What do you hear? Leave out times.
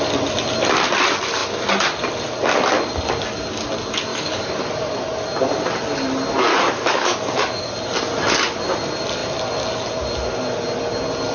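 Upright vacuum cleaner running on carpet, its motor a steady whirr with a faint steady tone, broken again and again by short crackling crunches and clicks as bits of debris are sucked up through the floor head.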